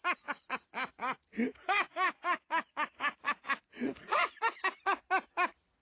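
A man laughing hard in a high-pitched cackle: rapid 'ha' bursts about four a second, broken twice by a gasping in-breath, stopping just before the end.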